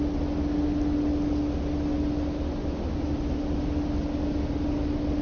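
Ferry's diesel engines idling at the pier: a steady low rumble under a constant hum.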